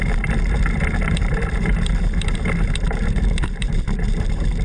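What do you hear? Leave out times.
Steady low rumble and wind buffeting on the microphone of a camera riding along on a mountain bike, with tyres rolling over a rough dirt forest trail. It is loud and even, with no break.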